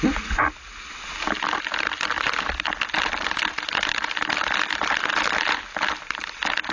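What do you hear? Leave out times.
Rushing water of a canyon waterfall and stream close to the camera, with low wind rumble and frequent handling knocks on the microphone.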